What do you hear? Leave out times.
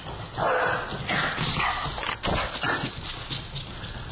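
A Boston terrier barking in several short bursts.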